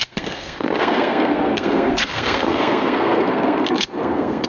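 12-gauge pump-action shotgun firing a slug: a sharp crack early on, with a loud steady rushing noise through the middle. Near the end the pump is racked with short clacks as the spent hull ejects.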